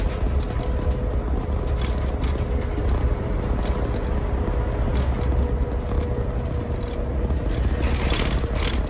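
Iveco Crossway Line bus with its Cursor diesel engine driving along, heard from the driver's cab: a steady low engine drone and road rumble with a faint steady whine over it. A few rattles near the end.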